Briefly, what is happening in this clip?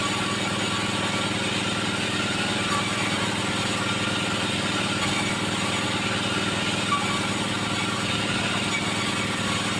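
Sawmill log band saw and its drive motor running steadily, a constant mechanical drone with no cutting bursts or impacts standing out.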